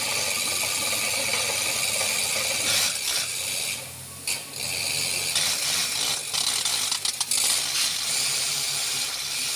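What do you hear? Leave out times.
Borewell drilling rig drilling, a loud steady mechanical din with a strong hiss and high whine. Water and slurry are blown out at the borehole mouth.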